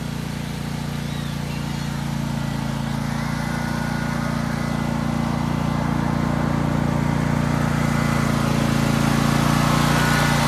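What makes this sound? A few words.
lawn tractor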